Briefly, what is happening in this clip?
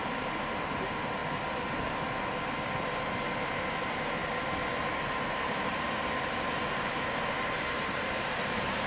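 Steady rush and hum of the cruise ship Carnival Splendor under way, heard on its open deck, with a thin steady whine over it.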